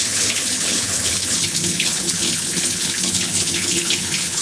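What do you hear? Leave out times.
Kitchen tap running onto hands rubbing a stainless steel soap bar over a stainless steel sink.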